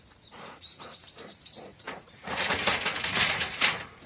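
A wild boar thrashing inside a steel wire-mesh box trap. The cage rattles loudly for over a second in the second half, ending in a sharp clang. Before that comes a quick run of high, falling chirps.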